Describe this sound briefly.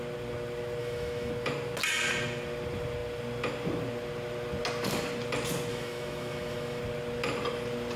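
Electric gear motor driving a conveyor belt with a steady hum, while the belt and the machine's parts give sharp knocks and clatters.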